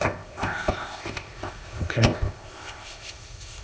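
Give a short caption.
Scattered light clicks and knocks from gloved hands handling the brake hose and cable fittings under the car.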